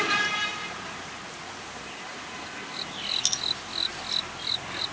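A short, loud pitched call at the very start, then from about three seconds in an insect chirping: short high chirps repeated evenly about three times a second, with one sharp click among them.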